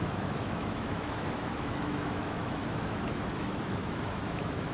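Steady road-traffic rumble, an even noise with no single passing car or other event standing out.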